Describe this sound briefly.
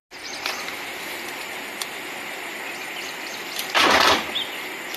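Hollow bamboo poles knocking against a bamboo frame.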